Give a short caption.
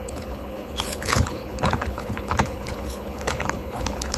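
Crunching and chewing of puffed corn snacks eaten close to the microphone, with the plastic snack bag crinkling.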